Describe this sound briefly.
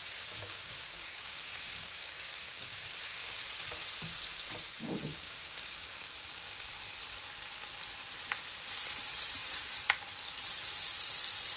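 Food frying in oil in a pan.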